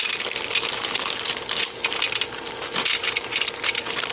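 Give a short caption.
Bag of kit parts crinkling and rustling as it is handled, with irregular small crackles and clicks.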